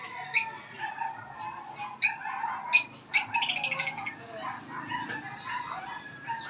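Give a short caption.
Caged lovebirds chattering: a constant run of short, high chirps broken by loud, sharp shrieks.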